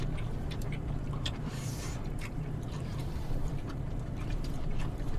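Eating sounds: chewing, with scattered small clicks of chopsticks and plastic spoons on plastic takeout containers, and a short hiss about one and a half seconds in. A steady low hum runs underneath.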